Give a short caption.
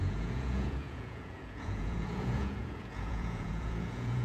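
Heavy semi-truck engines running, their pitch shifting as trucks move.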